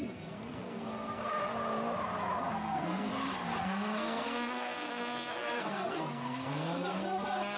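Two drift cars in a tandem run, engines revving up and down as they slide sideways, with tyre squeal from the spinning rear wheels. The revs drop and climb again near the end.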